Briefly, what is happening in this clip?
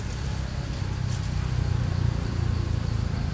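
Forest ambience.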